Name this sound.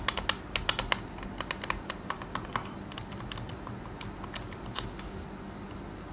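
game controller buttons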